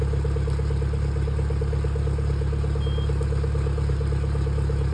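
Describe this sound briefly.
Suzuki DF140 four-stroke outboard engine idling steadily on flush muffs with its cowling off. It is warming up cold, with its thermostat still closed.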